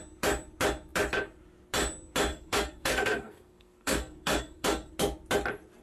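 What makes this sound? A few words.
hammer on anvil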